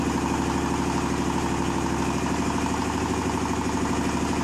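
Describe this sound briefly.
Small screw-type mustard oil expeller running steadily, a continuous machine hum with several steady tones.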